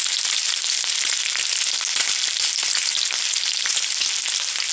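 Food frying in hot oil: a steady sizzle with many irregular pops and crackles.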